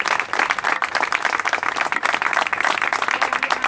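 A small crowd applauding: many hands clapping at once in a dense, irregular patter.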